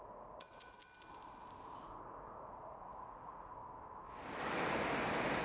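A single high bell chime rings out about half a second in and fades over about a second and a half. Near the end a rushing whoosh swells up and dies away.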